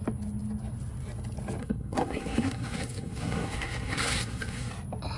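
A hand pushes a stuck dryer vent brush back into the hole past the plastic vent hood's flap: scraping and rustling of bristles and plastic, with light clicks and one sharp click about two seconds in. A low steady hum runs underneath.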